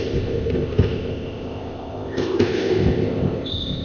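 Squash rally starting: sharp knocks of the ball off racket and court walls, beginning about two and a half seconds in, with a brief high squeak of a shoe on the wooden floor near the end.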